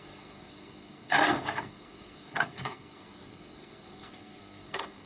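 A short scrape about a second in, then a few sharp light clicks, as small metal tools and nuts are handled while the nuts are fitted onto the controller's phono jacks.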